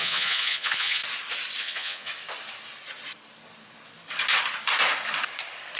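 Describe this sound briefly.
Kitchen water running or pouring in two loud spells with a steady quieter hiss between them.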